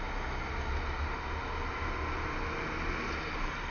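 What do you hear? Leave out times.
Go-kart engines running on a track, their pitch rising and falling, over a steady low rumble.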